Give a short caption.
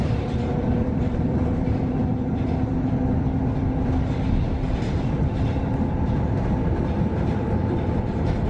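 Cabin of a 2019 Nova Bus LFS CNG city bus under way: its Cummins L9N natural-gas engine and Voith D864.6 automatic transmission run steadily, their note rising and falling in pitch with the bus's speed.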